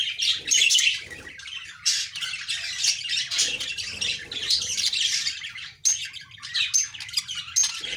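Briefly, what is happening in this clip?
Budgerigars chattering.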